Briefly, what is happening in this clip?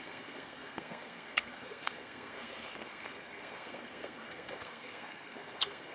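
Eating with the hands.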